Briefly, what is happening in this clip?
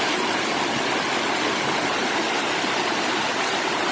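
Shallow stream of water running over rocks.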